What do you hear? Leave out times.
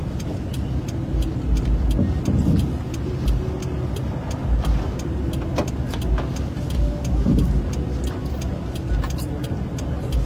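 Steady low hum of a car idling and creeping in slow traffic, heard from inside the cabin, with scattered faint ticks and irregular low thumps.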